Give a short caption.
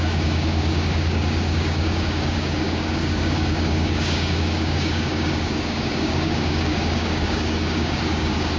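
Scania N94UB single-decker bus's rear-mounted diesel engine running under way, heard from inside the saloon as a steady low drone with road noise.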